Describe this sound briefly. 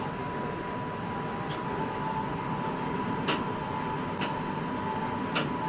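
Commuter train running steadily at speed, heard from the front cab: a constant rumble and rail noise with a steady whine.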